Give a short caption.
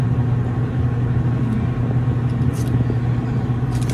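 A few brief rustles and crunches with light clicks while the donut box is handled.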